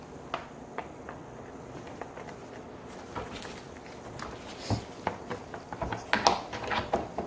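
Scattered light clicks and knocks of a jet-ski handlebar cover and handlebar parts being handled with gloved hands, a couple at first and more frequent from about halfway through.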